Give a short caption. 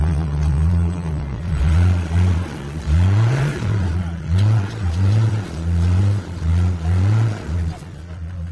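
Rock-crawling buggy's engine idling and being revved in short blips as it climbs over a rock ledge on big tires, the revs rising and falling again and again. A burst of revs comes early.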